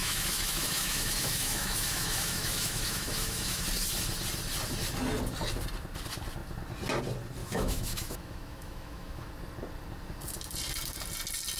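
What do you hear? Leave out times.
A few light clicks and taps of a utensil on cookware.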